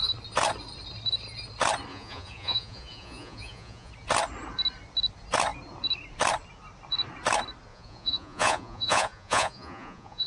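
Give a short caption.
About a dozen sharp clicks at irregular intervals, some close together, with short high peeps between them over faint outdoor background.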